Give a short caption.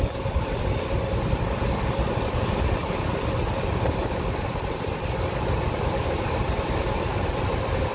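Freight train of tank cars and autorack cars rolling past: a steady, loud rumble with wheel and rail noise.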